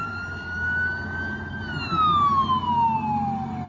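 Police car siren wailing: one slow rise in pitch, then a longer fall, cutting off suddenly near the end, over a low rumble.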